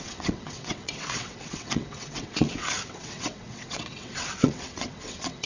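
Hands punching down risen yeast dough in a bowl, deflating it after its first rise: soft, irregular squishing and rustling with a few faint thumps.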